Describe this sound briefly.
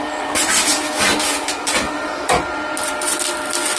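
Electric welding repair on a tractor cab's rusted steel panel: the arc crackles in bursts over a steady hum, with scattered clicks between.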